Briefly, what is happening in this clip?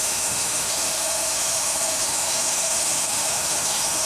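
Kitchen faucet running steadily into a stainless sink and down the drain of a newly installed garbage disposal, under a faint steady hum; this is a leak test of the new unit's connections.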